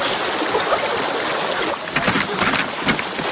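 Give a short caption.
Fast-flowing river water rushing over rocks in a steady rush.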